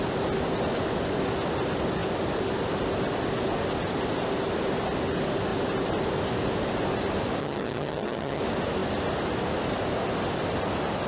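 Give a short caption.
Steady rush of air over the onboard camera of a FlightLine Spitfire 1600 mm RC plane in flight, with a steady hum from its electric motor and propeller.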